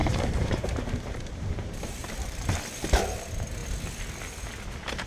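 Mountain bike riding down a rocky dirt trail: tyres crunching over dirt and stones, the bike clicking and rattling over bumps, with low wind rumble on the microphone. One sharper knock about two and a half seconds in.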